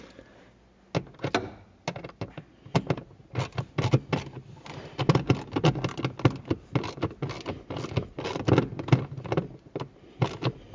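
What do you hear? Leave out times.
Runs of rapid mechanical clicking from a socket ratchet driving in the blower motor resistor's 8mm bolts, along with clicks and knocks of plastic wiring connectors being handled. The clicking is packed densest in two long stretches, with a short lull between them.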